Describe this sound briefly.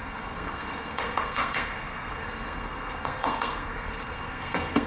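Hard clicks and knocks of a wooden turning blank being handled at a stopped wood lathe's chuck.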